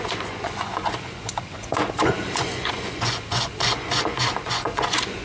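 Small screwdriver backing out the tiny screw on the plastic memory-bay cover of an Asus 1015B Eee PC netbook: irregular light clicks and scrapes, with the clearest clicks about one and a half to two seconds in.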